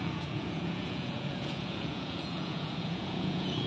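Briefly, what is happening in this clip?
Motorbike and car traffic passing on a town street.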